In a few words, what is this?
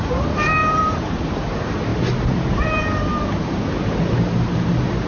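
cat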